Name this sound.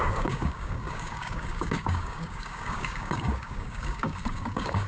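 canoe paddling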